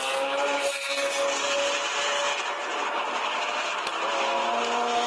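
Car driving at highway speed, heard from inside the cabin: a steady engine hum under heavy road and wind noise.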